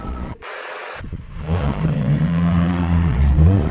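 Vauxhall Cavalier's engine running steadily as the car drives, its pitch rising slightly near the end. A short hiss comes about half a second in.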